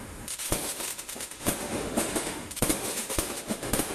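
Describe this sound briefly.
Aerial fireworks bursting overhead in quick succession.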